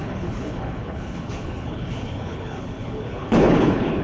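A single sharp firecracker bang near the end, loud and fading quickly, over a steady background murmur of voices.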